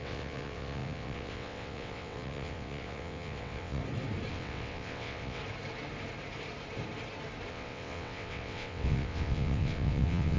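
Heavy rain pouring steadily during a thunderstorm, heard through a window pane. About nine seconds in, a deep rumble of thunder sets in and grows louder.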